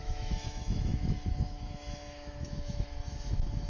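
Distant powered hang glider's engine droning at a steady pitch, with wind buffeting the microphone in gusts, which make the loudest part.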